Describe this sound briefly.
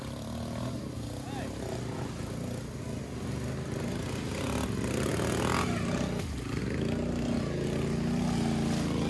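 ATV engines revving hard as the quads push through deep muddy water, the engine pitch rising and falling with the throttle.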